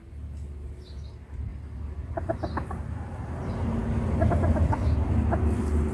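Rooster clucking: a run of short, quick clucks about two seconds in and another a couple of seconds later, over a steady low rumble.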